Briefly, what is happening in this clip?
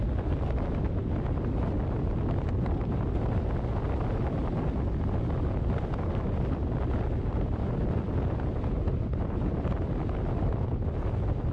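Steady road and wind noise of a car driving along, a low rumble with a thinner hiss above it.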